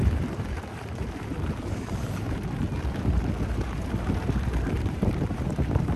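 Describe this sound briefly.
Heavy rain falling in a city street: an even, steady hiss of rainfall over a low rumble of street noise.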